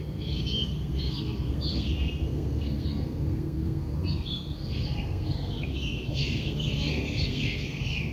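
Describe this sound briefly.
Birds chirping and twittering in several bouts over a steady low rumble.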